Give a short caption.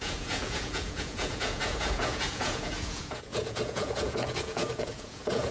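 A lemon being zested over the blender jar: soft, rapid scraping of the peel against a zester.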